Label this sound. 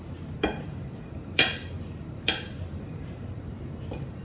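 cutlery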